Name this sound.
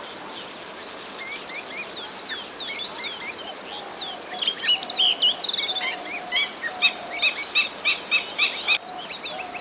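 insects and birds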